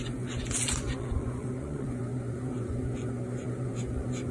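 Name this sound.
marker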